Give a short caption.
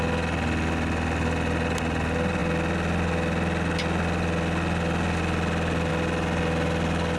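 Boat engine running steadily at a constant speed, a low even drone, with a few faint clicks.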